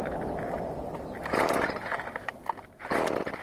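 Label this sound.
brush cutter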